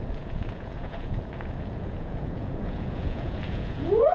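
Wind buffeting the microphone of a camera on a moving mountain bike, with a steady rumble from riding over a dirt trail. Just after four seconds a person's short call rises in pitch and then holds.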